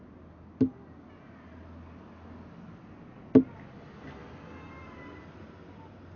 Soundscapes > Urban
Splott - Cone Taps Cars Seagulls - Railway Street
fieldrecording, splott, wales